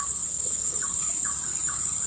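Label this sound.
insects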